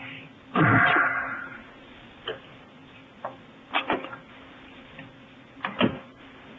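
Scattered computer mouse clicks, single and in quick pairs, heard faintly over a conference-call line, after a short rush of noise about half a second in.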